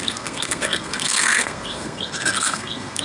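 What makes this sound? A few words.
plant stalk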